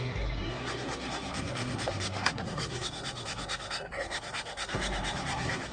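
Wooden strip being sanded by hand, sandpaper rasping back and forth along the wood in quick repeated strokes.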